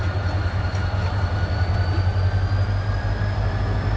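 Karachi Circular Railway passenger train's coaches rolling along the platform: a steady low rumble with a faint high squeal whose pitch rises slightly.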